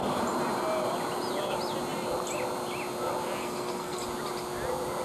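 Outdoor ballpark ambience: an indistinct crowd murmur with a steady low hum, and small birds chirping repeatedly over it in short, quick calls.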